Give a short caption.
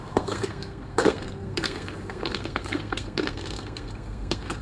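Metal ladle scraping and clinking against a steel wok while snails in their shells are stir-fried with water spinach; the shells clatter against the pan in irregular knocks.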